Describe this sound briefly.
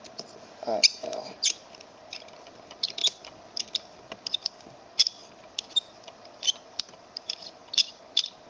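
Hand pin vise turning a 1/8-inch drill bit into a plastic miniature part: irregular small squeaks and clicks as the bit cuts and widens the hole, over a faint steady hum.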